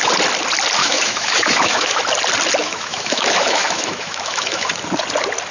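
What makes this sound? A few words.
river water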